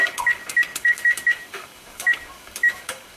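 Electric range's oven control panel beeping with each press of the temperature-up key as the oven is set higher: a quick run of short high beeps, then two more spaced beeps.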